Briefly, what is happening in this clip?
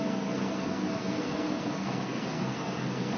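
A moving local train heard from inside the carriage.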